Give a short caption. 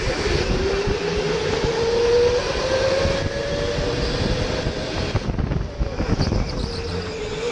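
OTL Storm electric go-kart's motor whining.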